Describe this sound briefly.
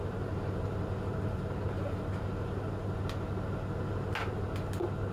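Hands working a latex balloon figure with a marker.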